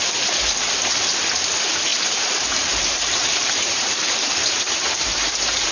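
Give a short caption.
Steady rain falling on wet ground and foliage: an even, unbroken hiss.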